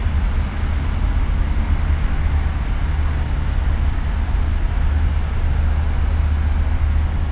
river Traun railway bridge, Linz - under bridge ambience
05:23 river Traun railway bridge, Linz
Oberösterreich, Österreich, 10 September 2020